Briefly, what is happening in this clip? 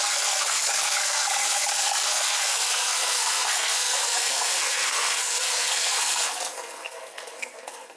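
Scissors snipping perilla leaf stems a few times, faint.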